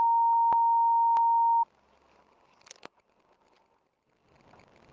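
A steady 1 kHz bleep tone lasting about two seconds, the kind used to censor swearing in a video. After it comes faint road noise with two sharp clicks about three seconds in.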